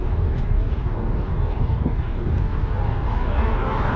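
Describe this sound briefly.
Wind buffeting a bicycle-mounted action camera's microphone over steady tyre rumble on asphalt.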